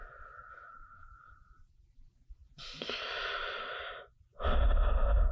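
Human breathing: three long, breathy breaths one after another, each louder than the last. The third, about four and a half seconds in, is the loudest and carries a deep rumble.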